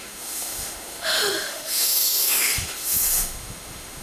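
A woman breathing hard through her mouth in several noisy, hissing breaths, her mouth burning from extra-spicy noodles.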